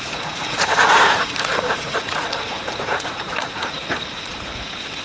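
Hooves and a handler's boots walking on soft muddy ground, with scattered light steps and patter. There is a short rush of noise about a second in, and a single sharp click a little after three seconds in, the loudest sound here.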